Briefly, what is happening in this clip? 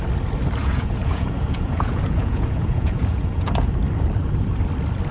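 Steady low rumble of wind buffeting the microphone over a small fishing boat on open water.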